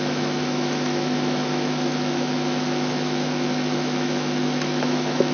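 Steady low electrical hum with faint hiss in the recording, and one faint click near the end.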